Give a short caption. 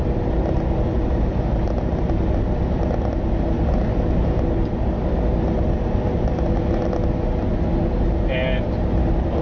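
Cab noise of a moving semi-truck: a loud, steady low rumble of engine and road with a constant hum over it.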